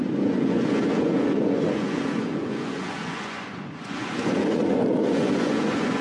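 Stormy sea ambience: two long rushes of surging surf and storm rumble, the first starting sharply and the second swelling about four and a half seconds in, each fading away.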